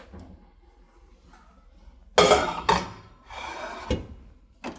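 A heavy cast iron pan going into an oven: a loud metal clatter about two and a half seconds in, then a scrape and a knock as it settles on the oven rack, and a small click near the end.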